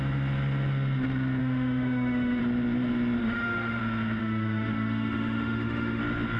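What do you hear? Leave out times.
Quad bike engine running close up at steady road speed.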